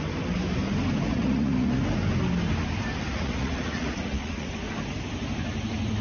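A motor vehicle's engine passing unseen: a low hum that swells to its loudest about one and a half seconds in, then eases back to a steady low rumble.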